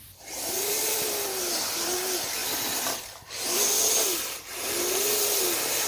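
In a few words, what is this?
RC snowcat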